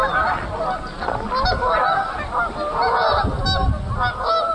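A group of geese honking, many short calls overlapping one another.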